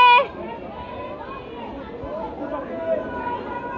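A loud, high-pitched shout held on one note cuts off about half a second in, followed by quiet chatter of people around a large hall. A faint steady high tone runs underneath.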